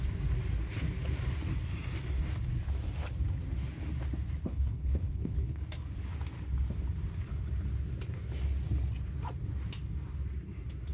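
Passenger train running on the rails, heard from inside the coach: a steady low rumble, with a few sharp clicks about five and a half and nine and a half seconds in.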